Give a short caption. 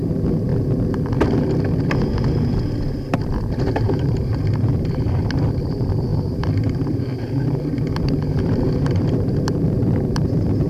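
Rumble of wind and road noise from a Carrera CX bicycle on the move, picked up by a handlebar-mounted camera, with scattered small clicks and rattles throughout.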